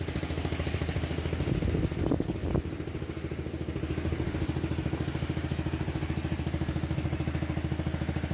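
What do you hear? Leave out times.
Small river motorboat's engine running steadily with an even, rapid chugging beat.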